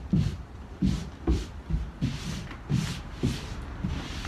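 Hands smoothing a spray-basted cotton quilt panel flat over its batting: soft swishes of palms brushing across the fabric, about two strokes a second.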